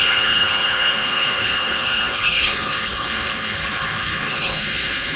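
Wahl Mini Arco pet trimmer running with a steady electric buzz, moved back and forth through a puppy's coat around the rear for a sanitary trim.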